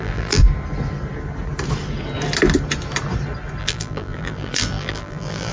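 Hands fitting a hard plastic fuse box onto its mounting bracket: a few separate sharp clicks and taps about two seconds apart, with a dull knock near the end.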